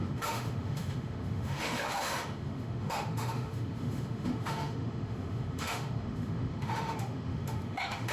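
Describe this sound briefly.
Steel dishes and utensils clinking and clattering as they are put away into a wall-cabinet dish rack, with knocks of the cabinet door, a couple of dozen separate clatters over a steady low background noise.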